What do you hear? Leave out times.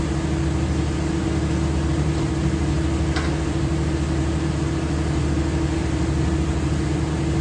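Heavy diesel engine running at a constant speed: a steady low drone with a held hum and no rise or fall, and a few faint clicks.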